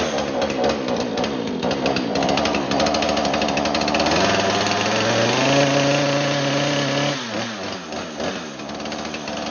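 Husqvarna two-stroke chainsaw running at idle, revved up about halfway through and held high for a couple of seconds, then dropping back to idle.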